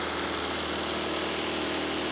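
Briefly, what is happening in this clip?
Sewing machine running steadily as it stitches free-motion embroidery on fabric held in a hoop.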